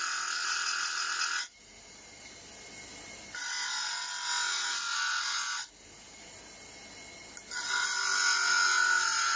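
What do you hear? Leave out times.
A piece of metal ground against the abrasive disc of a homemade disc sander driven by a washing machine motor, throwing sparks. It makes a steady, harsh grinding sound with a strong high whine.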